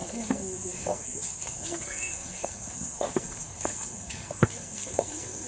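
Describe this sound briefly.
Insects droning steadily at a high pitch, with scattered footsteps of a group walking on a dirt path and faint voices of the walkers.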